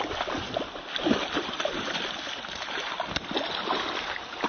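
Rushing river current, with small splashes as a landed king salmon is held and handled in the shallow water at the bank.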